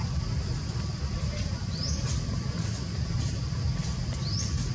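A bird's short, high, rising chirp, heard twice about two and a half seconds apart, over a steady low rumble of outdoor ambience.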